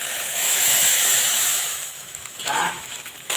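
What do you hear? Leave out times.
Plastic instant-noodle packet crinkling as the dry noodle block is tipped into a pot of boiling water, over the steady hiss of the boil.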